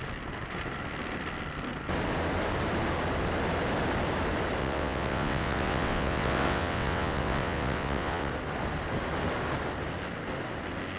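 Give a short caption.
Honda Rebel motorcycle engine running steadily at cruising speed, with wind rushing over the camera microphone.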